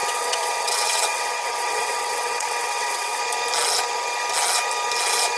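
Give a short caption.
Hand-cranked pasta machine turning and fresh pasta dough being handled on a floured wooden board.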